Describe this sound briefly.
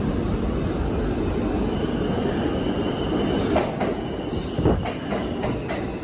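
New York City Subway train running into an underground station: a steady rumble with repeated clacks over the rail joints, and long high-pitched wheel squeals that come and go.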